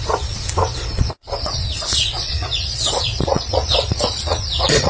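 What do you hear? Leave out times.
A large kitchen knife chopping chicken on a wooden stump, giving sharp irregular knocks.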